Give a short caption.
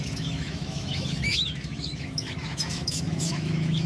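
A flock of white (albino) Java sparrows chirping: many short, high calls overlapping and scattered all through, over a steady low hum.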